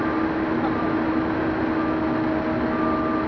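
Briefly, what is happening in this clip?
A fire engine's motor runs steadily at the fire scene.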